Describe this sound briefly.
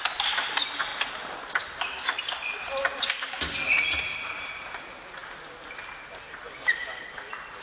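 Table tennis balls clicking off bats and tables, many short sharp knocks in quick runs from several tables at once, ringing in a large sports hall.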